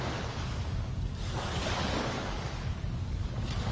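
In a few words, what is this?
waves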